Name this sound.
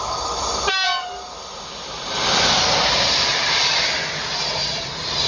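passenger train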